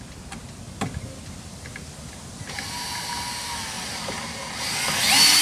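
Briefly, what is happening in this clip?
Power drill driving a screw into a boat deck to fasten a plastic mounting block, after a few light taps.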